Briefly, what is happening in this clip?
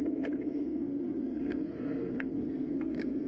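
Mountain bike being ridden over rough ground: a steady rushing noise with irregular sharp rattles and clicks from bumps.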